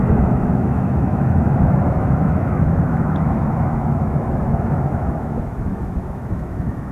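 A business jet's twin rear-mounted turbofan engines rumbling steadily and fading as the jet moves away down the runway.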